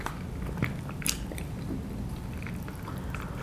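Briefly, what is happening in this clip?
Close-miked chewing of pizza, soft and wet, with scattered small crunchy clicks.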